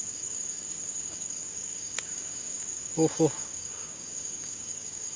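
A steady, high-pitched chorus of night insects in the background, with a brief word or two of a man's voice about three seconds in.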